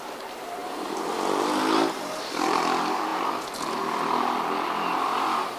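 Steam locomotive C58 363 working slowly, letting out about three long hissing puffs of steam, each a second or more long.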